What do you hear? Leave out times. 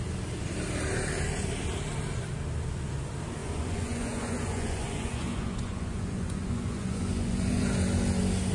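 Road traffic noise.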